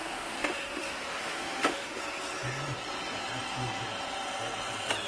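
iRobot Roomba 530-series robot vacuum running, its motor whirring steadily while it searches for its charging dock. Three short sharp clicks come through, about a half, one and a half and five seconds in.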